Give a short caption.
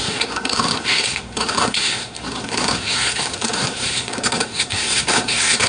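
Steel scissors cutting through brown kraft pattern paper along a curve, a run of irregular snips with the paper sheet rustling and scraping as it is turned.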